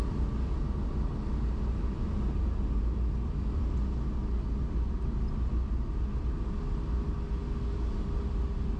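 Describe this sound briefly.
A car driving steadily along a paved road: a continuous low rumble of tyres and engine.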